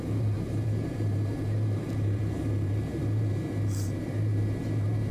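Delta MD-88's rear-mounted Pratt & Whitney JT8D engines running at low power on the ground, heard from inside the cabin near the tail: a loud low drone that throbs about twice a second, with a faint steady whine above it. A brief hiss about three and a half seconds in.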